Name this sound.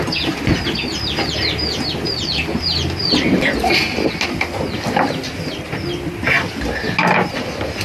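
chicken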